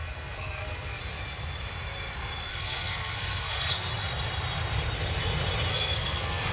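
Jet airliner engines in flight: a steady rushing noise with a faint high whine, slowly growing louder and cutting off abruptly just before the end.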